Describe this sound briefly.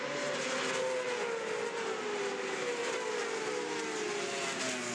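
Several racing motorcycle engines at high revs, their notes falling in pitch one after another.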